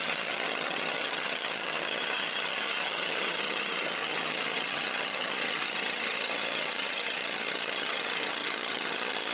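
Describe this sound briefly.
Small garden tractor engine running steadily under load as it drags a weighted sled, its pitch wavering slightly.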